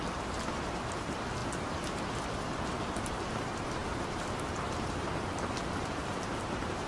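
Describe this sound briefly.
Steady rain falling, an even hiss with scattered sharp drop ticks through it; no thunder.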